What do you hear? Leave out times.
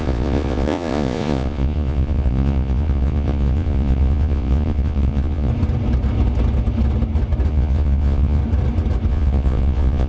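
Chevrolet S10 drag-racing truck's engine idling loudly, heard from inside the cab.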